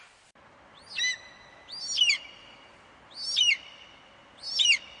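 An eagle calling four times, about a second or so apart; each call is a high cry that slides down in pitch.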